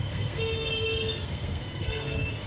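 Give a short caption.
Street traffic: a low, uneven rumble of passing vehicle engines.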